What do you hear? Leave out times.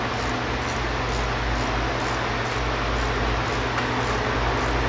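Steady mechanical hum and hiss.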